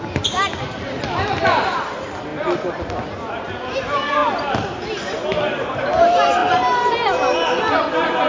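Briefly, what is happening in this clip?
Players and spectators shouting and calling out, echoing in a sports hall, with a few sharp thuds of the ball being kicked and bouncing on the wooden floor.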